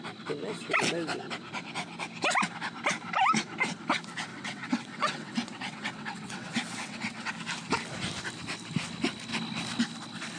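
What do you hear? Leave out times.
Small terrier with its nose down a mole hole, panting and sniffing hard in quick short bursts.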